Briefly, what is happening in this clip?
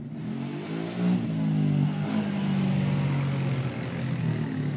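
ATV (four-wheeler) engine approaching, passing close by and moving away.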